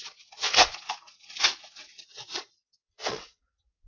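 Wrapper of a hockey card pack being torn open and crinkled by hand: a quick series of short crackly rips, then one last crinkle a little past three seconds in.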